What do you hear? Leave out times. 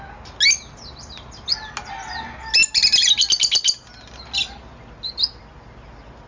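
Birds chirping on and off.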